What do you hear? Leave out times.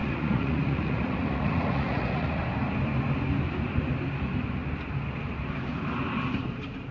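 Ford Escape 3.0 L V6 engine running steadily at idle.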